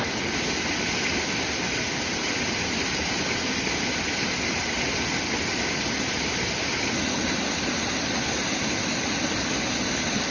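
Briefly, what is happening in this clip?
Shallow mountain stream rushing over stones and through a small cascade, a steady rush of water. Its tone shifts abruptly a few times.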